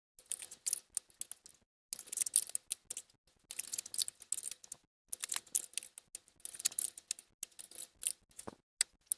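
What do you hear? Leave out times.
Paper pyramid boxes being opened and plastic-wrapped bánh ít lá gai cakes handled: short bursts of crisp crinkling and rustling, again and again with brief pauses.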